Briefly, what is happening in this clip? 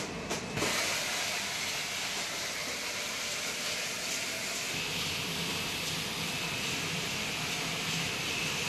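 Automatic bottled-water rinsing-filling-capping line and its bottle conveyor running.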